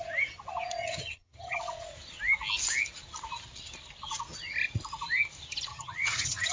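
Birds calling over and over: short rising chirps, quick clusters of notes and a lower whistled note. Leaves rustle now and then, briefly crackling.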